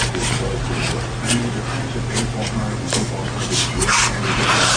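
Handling noise as a BlackBerry PlayBook tablet is lifted out of its box: scattered light clicks, taps and rustles of plastic and card packaging, the loudest a longer rustle about four seconds in, over a steady low hum.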